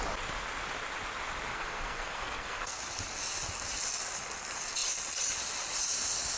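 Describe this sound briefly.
Pork neck steak sizzling in a small camping frying pan on a gas stove.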